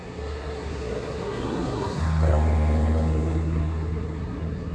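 Farm tractor passing close by, really loud: its engine hum builds to a peak about halfway through, then eases off a little.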